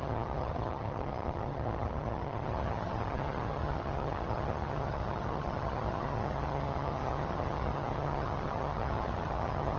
陽沙路, Jinsha Township - Forest and Wind
Forest and Wind, Chicken sounds
Zoom H2n MS+XY